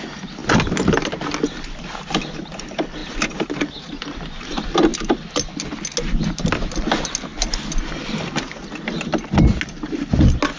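Clicks, knocks and rattles from handling a small Yamaha outboard motor and its metal mounting bracket on a kayak, with a heavier thump about nine seconds in. The motor is not running.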